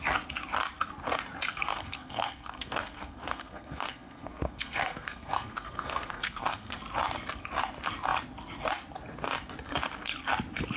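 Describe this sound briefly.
Frozen passion fruit pulp coated in buckwheat groats being bitten and chewed.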